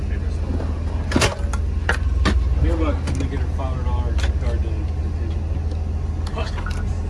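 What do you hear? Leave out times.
A steady low engine hum, like a vehicle idling, under faint voices.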